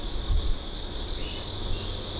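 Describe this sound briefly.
Insects chirring steadily in a fast, even pulse.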